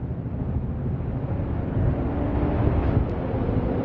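Steady low rumble of city street traffic with wind on the microphone, swelling gradually louder.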